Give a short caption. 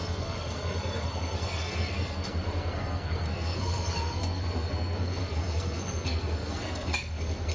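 Diesel-hauled freight train rolling past: a steady low rumble of locomotives and rolling cars, growing louder as the train goes by.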